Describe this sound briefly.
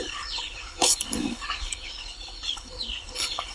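Birds calling, with many short chirps and a few low calls throughout, and several sharp knocks.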